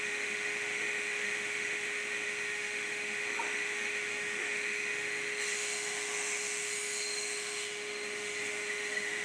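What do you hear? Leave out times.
Sliding table saw running steadily with its dust extraction, crosscutting wooden door stiles and rails to length.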